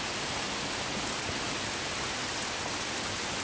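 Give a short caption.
Steady rush of falling and flowing water from a small waterfall and stream in a wooded gorge.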